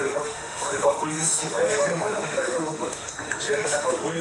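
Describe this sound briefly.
Speech: men talking in Portuguese.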